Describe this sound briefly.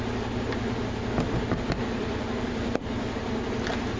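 Steady mechanical hum of a washing machine running, with a few light knocks.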